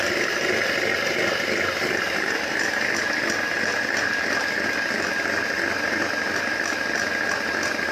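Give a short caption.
Electric hand mixer running steadily, its beaters whisking eggs and sugar in a glass bowl with a light rattle.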